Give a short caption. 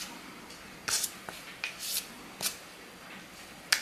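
A cat's paw batting a cardboard tissue-box lid: irregular sharp taps and slaps, some in quick pairs, in spells with short pauses between.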